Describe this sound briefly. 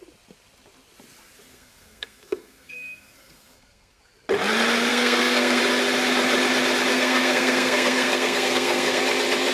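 A few light clicks.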